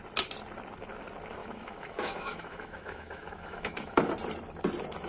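Rice kheer simmering in a metal pot with a faint steady bubbling, while a metal spoon clinks and scrapes against the pot. There is a sharp clink about half a second in and several more clinks toward the end.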